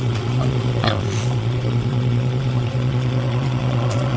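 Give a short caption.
Close-miked chewing over a steady low electrical hum, with a couple of faint utensil clicks.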